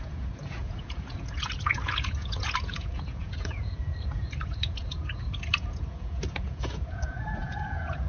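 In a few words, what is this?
water splashing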